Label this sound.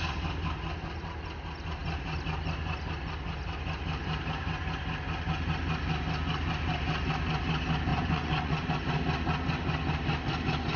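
diesel locomotive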